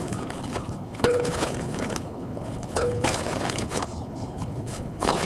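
Handfuls of potting soil mixed with perlite scooped and dropped into a pot, about four rustling pours.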